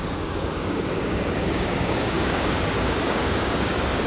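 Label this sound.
dam spillway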